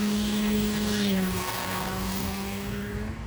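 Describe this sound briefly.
OMPHobby M1 small electric RC helicopter in flight, its rotors and motors giving a steady hum.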